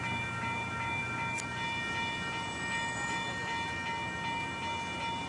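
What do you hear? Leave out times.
Passenger cars of a steam excursion train rolling through a grade crossing. The crossing's warning bell rings steadily over the rumble of the wheels.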